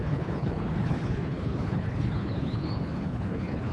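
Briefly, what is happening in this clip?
Steady low outdoor rumble.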